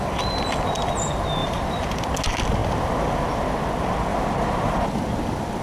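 A white-breasted nuthatch at a seed-covered feeder log: a short clatter of sharp clicks about two and a half seconds in as it leaves the seed. Faint, thin, high bird notes come in the first two seconds, over a steady outdoor hiss.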